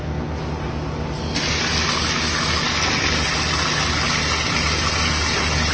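Hose water jet spraying into a plastic tub: a loud hiss of spray striking plastic starts about one and a half seconds in and stops near the end, over a steady low hum.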